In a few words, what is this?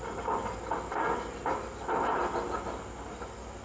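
cricket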